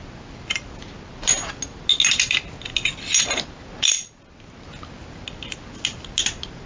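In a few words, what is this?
pistol parts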